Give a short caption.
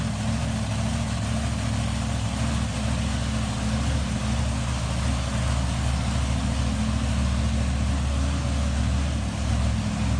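Heavy engine idling steadily: a constant low rumble with no revving.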